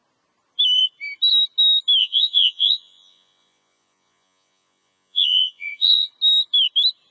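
Oriental magpie-robin (kacer) singing: two phrases of clear whistled notes, some slurred up and down, the second phrase about half a second in length longer gap after the first and repeating much of it.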